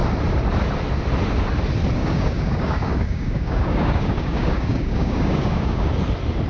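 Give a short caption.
Wind rushing and buffeting on the camera microphone during a fast downhill ski run, mixed with the hiss of skis sliding through the snow, swelling and dipping with the turns.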